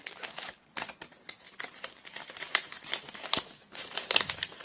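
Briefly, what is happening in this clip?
Folded paper fortune teller handled and flexed in the hands, its paper crinkling and rustling in a run of short, uneven crackles.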